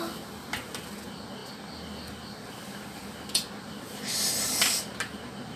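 A cracked-screen smartphone handled on a hard floor: a few light clicks and knocks, with a short rustling hiss about four seconds in.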